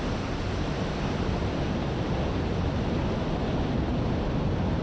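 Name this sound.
waves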